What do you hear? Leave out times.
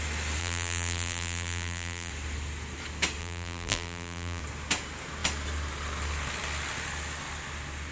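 Passenger train carriages rolling past. Their wheels click sharply over a rail joint, usually in pairs as each bogie crosses, over a steady rolling rumble and low hum.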